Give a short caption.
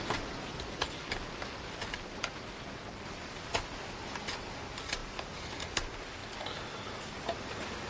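Schrade Frontier SCHF42D knife carving a wooden spatula blank by hand.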